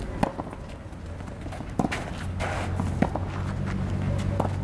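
Tennis court activity: a few sharp, irregularly spaced knocks of tennis balls being struck and bouncing, with players' footsteps between them. A low steady hum comes in about halfway through.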